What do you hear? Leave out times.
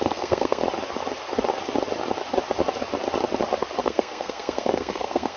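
Steady rain falling in a dense patter.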